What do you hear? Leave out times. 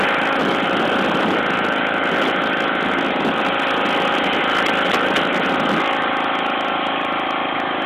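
1991 John Deere LX176 lawn tractor's single-cylinder Kawasaki engine running steadily as the tractor pushes snow with a front blade.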